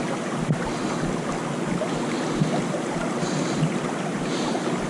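Creek water running over rocks, a steady even rush, with one sharp click just under a second in.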